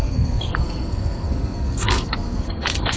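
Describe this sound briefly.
Doves feeding in a seed tray: scattered clicks of beaks and feet on seed and tray.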